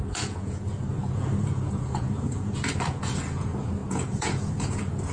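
Metal spoon stirring a wet spice paste in a stainless steel bowl, with a few sharp clinks of the spoon against the bowl: about half a second in, twice near three seconds, and once past four seconds. A steady low hum runs underneath.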